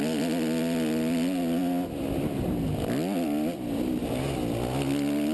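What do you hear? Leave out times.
Yamaha motocross bike's engine being ridden hard, its pitch climbing under throttle and dropping again and again as the rider shifts and backs off, with wind rush, picked up close through a vented action-camera case.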